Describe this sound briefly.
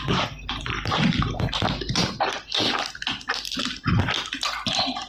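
Close-up wet eating sounds: irregular chewing, lip smacking and squelching as fingers press and mix rice with curried chicken.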